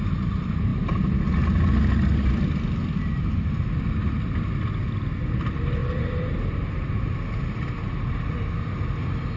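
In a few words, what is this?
motorcycle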